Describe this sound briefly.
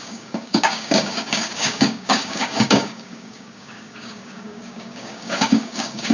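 A dog rummaging at a cardboard package: scraping, rustling and knocking of cardboard and paper in irregular spells, with quieter gaps between.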